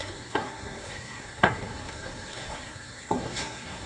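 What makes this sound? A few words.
cooking pot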